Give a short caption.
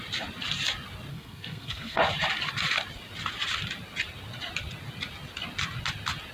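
A sheet of origami paper being folded and creased by hand: faint rustling and crinkling, broken by sharp little crackles as the folds are pressed flat.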